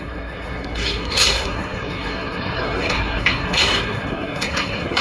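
Airbus EC135 helicopter passing overhead in the distance, a steady low rumble, with about six short, sharp clinks over it.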